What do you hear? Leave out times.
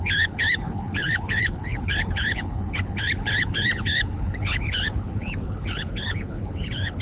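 Young budgerigar chicks chirping.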